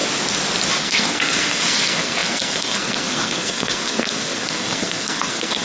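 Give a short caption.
Alaskan malamute puppy chewing on a rope toy: faint, irregular little clicks of teeth and mouth.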